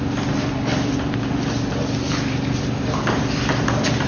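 Table tennis ball knocking on the table and paddles: a series of light, sharp taps, a little louder and quicker in the last second as a rally starts.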